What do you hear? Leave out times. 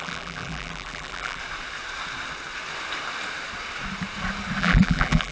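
Sea swell sloshing and lapping inside a rock sea cave around a canoe.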